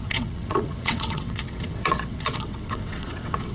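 Scattered light clicks and taps of a voltage tester's metal probe tips against the screw terminals and metal strap of a wall switch, as the terminals are probed for the always-hot wire.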